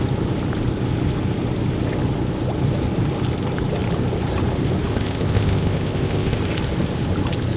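A boat's motor running steadily with a low drone, under the rush of water and wind moving past the hull.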